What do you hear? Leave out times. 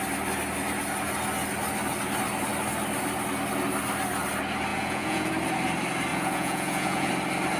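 Vertical band sawmill running and sawing lengthwise through a hard tropical log, a loud, steady machine noise with no break.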